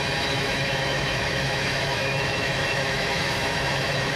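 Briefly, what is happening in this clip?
BNSF freight train's coal cars rolling past: a steady rumble of steel wheels on rail, with several steady high ringing tones over it.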